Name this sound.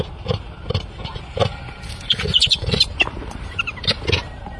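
monkey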